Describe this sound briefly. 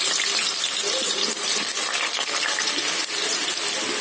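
Cubed potatoes frying in a kadai of hot oil, just added: a steady sizzling hiss with many small crackling pops.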